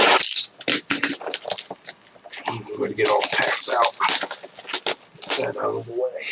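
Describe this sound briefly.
Trading-card boxes being unwrapped and opened by hand: wrapping torn off with crackling and crinkling, among irregular knocks of cardboard boxes and lids being handled.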